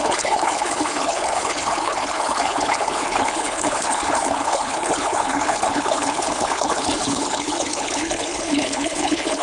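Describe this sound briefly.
Small, shallow woodland stream running over a muddy bed: steady trickling and babbling water.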